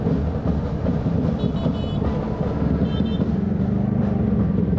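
Motorcycle and truck engines running in a slow, crowded convoy, a steady loud rumble. Short high-pitched beeps sound in quick clusters about one and a half seconds in and again about three seconds in.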